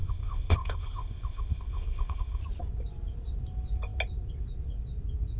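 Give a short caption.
Birds calling over a low steady rumble.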